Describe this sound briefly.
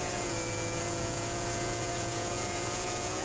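BMW M3X rally car's engine heard from inside the cabin, running at high revs on full throttle.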